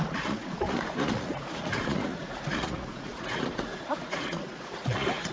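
Paddling in a two-person racing canoe: repeated paddle strokes catching and pulling through the water, with splashing and water rushing along the hull.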